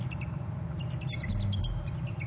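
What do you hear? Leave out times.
Bald eagle calling.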